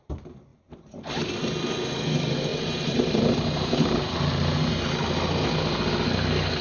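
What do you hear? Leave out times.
Cordless drill boring into a wooden workbench top. A few knocks and clicks come first.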